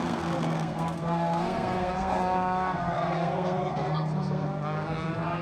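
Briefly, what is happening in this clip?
Several folkrace cars racing, their engines running together with a steady low drone while higher engine tones rise and fall as the cars accelerate and lift off.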